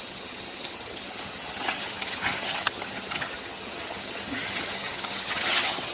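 Timber rattlesnake rattling its tail: a steady, high, hissing buzz that does not let up, the snake's defensive warning. A few faint clicks of brush or the snake tongs sound over it.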